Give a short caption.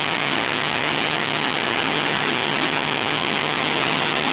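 Small sea waves breaking and washing up a sandy shore.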